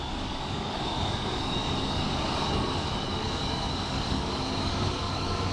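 Portland MAX light rail car running, heard from inside: a steady rumble and rattle on the rails with a faint whine that rises slowly in pitch as it pulls away from the station.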